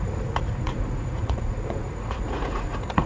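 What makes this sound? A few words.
card handling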